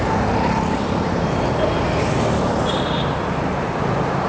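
Steady motor-vehicle noise, an even rumble at a constant level.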